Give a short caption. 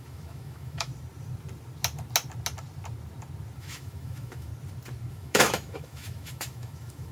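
Scattered light metallic clicks and taps from a wrench and small hand tools on the chainsaw's sprocket and chain fittings.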